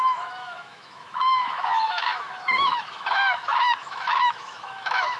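Common cranes calling: about ten short, loud trumpeting calls in quick succession, some from different birds. These are the cries of the flock's early courtship at the end of winter.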